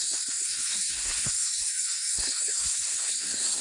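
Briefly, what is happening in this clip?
Small blade scraper lifting flaking white paint off a truck hood.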